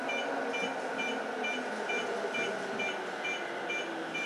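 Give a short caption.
Electric commuter train braking into an underground station: the traction motor's whine falls steadily in pitch as it slows, over wheel and rail rumble. A steady run of short, evenly spaced high beeps runs throughout.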